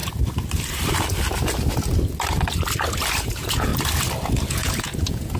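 Water sloshing and splashing in uneven bursts as a plastic toy dump truck is swished through it to wash off sand.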